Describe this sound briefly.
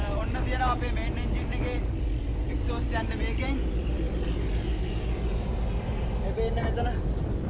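Loud, steady low rumble of a ship's engine exhaust and machinery inside the funnel casing, with a man's voice speaking in short bursts over it.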